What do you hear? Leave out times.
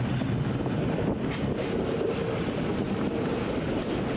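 Steam locomotive on the move, heard from inside its cab: a loud, steady mix of steam, running gear and wheels on the rails.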